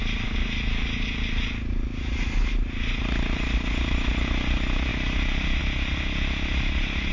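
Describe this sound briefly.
Honda XR650L's single-cylinder four-stroke engine running while riding at road speed, its pitch stepping up and down several times with throttle and gear changes.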